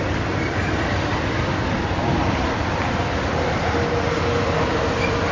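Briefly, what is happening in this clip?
Amtrak Superliner bilevel passenger cars rolling past, with a steady rumble of steel wheels on the rails.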